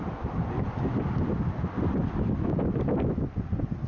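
Wind buffeting the camera microphone: a loud, gusty rumble that rises and falls unevenly.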